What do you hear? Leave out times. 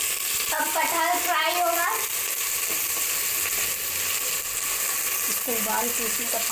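Sliced onions sizzling as they fry in hot oil in a pressure cooker pot, stirred and scraped with a wooden spatula.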